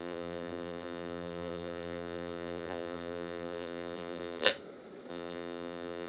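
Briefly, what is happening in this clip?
T-fal Justine+ electric kettle rumbling at the boil.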